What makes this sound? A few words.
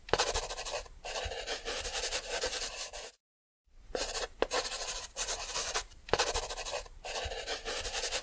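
marker pen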